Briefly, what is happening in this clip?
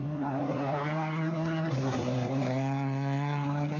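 Several folk-race car engines revving hard together as a pack of cars races on a gravel track.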